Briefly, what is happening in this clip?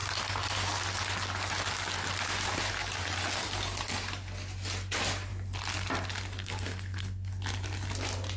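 Plastic zip-lock bags and packing paper crinkling as they are handled and unwrapped.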